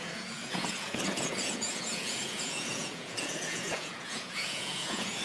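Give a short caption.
Several R/C monster trucks racing on a concrete floor: a steady high-pitched whine of their motors and gears over tyre noise, with a few sharp knocks from the trucks hitting ramps or each other.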